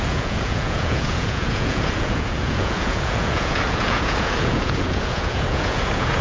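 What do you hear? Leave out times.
Steady wind rush buffeting the microphone of a skier on the move, mixed with the hiss of skis gliding over groomed snow.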